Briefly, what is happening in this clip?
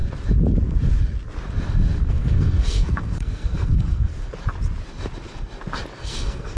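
Footsteps of a hiker walking on a dirt trail, an irregular run of soft crunches and thuds.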